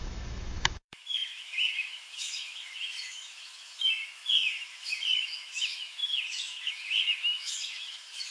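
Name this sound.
bird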